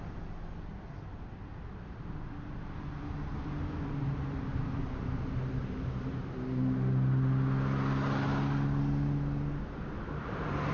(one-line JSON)
{"title": "neoscenes: pull-out on 17", "date": "2010-08-05 23:14:00", "latitude": "37.16", "longitude": "-121.99", "altitude": "379", "timezone": "America/Los_Angeles"}